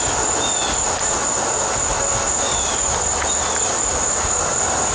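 Steady, high-pitched trill of crickets, with a low rumble underneath and a few faint, short falling chirps.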